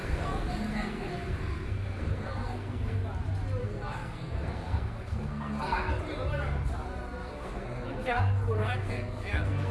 花蓮市國防里, Taiwan - Entertainment elderly
Activity center for the elderly in the community, Entertainment elderly
Binaural recordings
Zoom H4n+ Soundman OKM II
Hualian City, Hualien County, Taiwan, 24 February, ~11:00